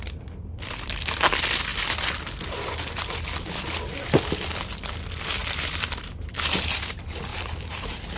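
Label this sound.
plastic bag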